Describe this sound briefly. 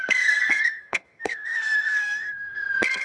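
Extreme Saturn Missile 50-shot battery firing in rapid succession: overlapping missile whistles with about two stages, two close pitches sounding together, cut by many sharp pops as the missiles burst.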